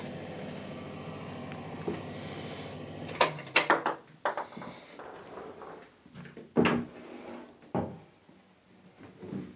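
A steady hum in a small tiled bathroom stops abruptly about three and a half seconds in as a door is shut, followed by several sharp knocks and clunks of a door and fittings being handled.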